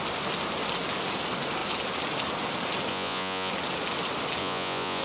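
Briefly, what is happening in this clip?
Steady rain falling: an even hiss of many drops, with now and then a single louder drop tick.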